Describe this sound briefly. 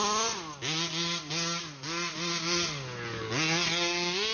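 Rovan 1/5-scale RC buggy's 29cc two-stroke petrol engine revving hard as the throttle is worked, its pitch climbing and dropping.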